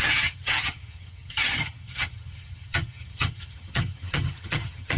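A hand tool scraping across a packed-earth floor a few times, then striking it in a run of sharp knocks with a dull thud, about two to three a second from about three seconds in.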